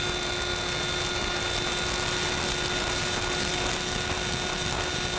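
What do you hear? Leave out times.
Parkzone F-27Q Stryker's electric motor driving its pusher propeller.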